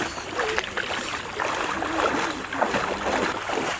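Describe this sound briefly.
Water splashing as a person runs through a shallow, muddy stream, with a couple of short vocal calls.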